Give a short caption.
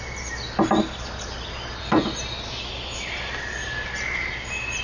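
Outdoor ambience with birds chirping over a steady low background rumble.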